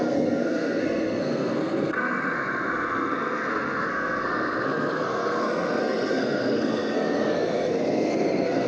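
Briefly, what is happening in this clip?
Simulated engine sound from a Sense Innovations ESS Dual Plus sound unit, played through the speakers of a Traxxas TRX4 RC crawler, revving up and down as the truck crawls.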